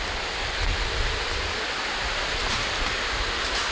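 Waterfall rushing: the steady, even sound of falling water. A single brief knock comes about a third of half a second in.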